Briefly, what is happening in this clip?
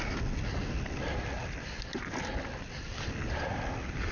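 Mountain bike rolling fast down a dirt trail: tyre noise and a low rumble throughout.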